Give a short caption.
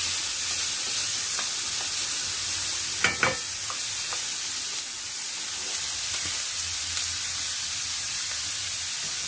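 Onions and red and green peppers sizzling as they sauté in olive oil in a pan: a steady frying hiss. A few light knocks against the pan come through.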